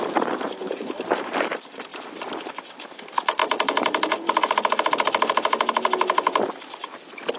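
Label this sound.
ratchet wrench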